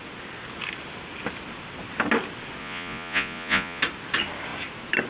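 Scattered light clicks and knocks of brake parts being handled, the loudest about two seconds in, with a cluster of quicker clicks in the last couple of seconds.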